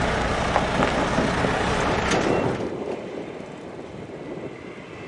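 Concrete-mixer truck (a MAN tractor unit with a Liebherr mixer semi-trailer) running: a steady broad noise that fades over the second half as the truck is seen farther off.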